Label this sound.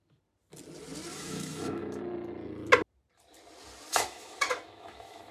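toy spinner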